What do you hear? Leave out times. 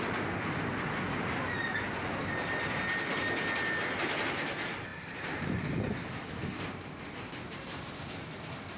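Street traffic heard from a moving bicycle, under a loud, steady rush of wind on the microphone.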